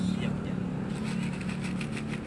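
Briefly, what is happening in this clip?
Steady low motor hum that slowly fades.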